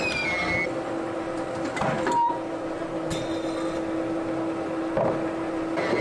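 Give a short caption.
Clay-slicing machine in a pottery factory cutting extruded clay logs into discs.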